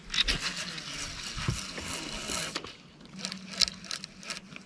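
Baitcasting reel and line handling: a rushing whir for about two and a half seconds, then light scattered clicks as the reel is worked, over a faint steady hum.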